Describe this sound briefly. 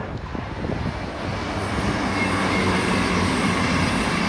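London Underground Northern line 1995-stock tube train running into a deep-level platform: a continuous rumble with metallic wheel squeal and whistling as it brakes in.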